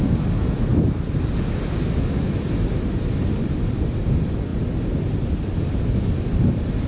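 Wind buffeting the microphone in a steady low rumble that swells in gusts, over the wash of waves breaking on a sandy beach.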